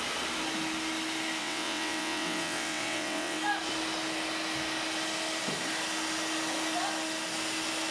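Canister vacuum cleaner running steadily: an even rush of air with a constant hum under it.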